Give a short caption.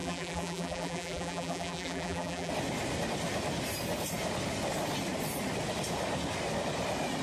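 Diesel locomotive sounding its horn as it approaches, its engine humming deeply.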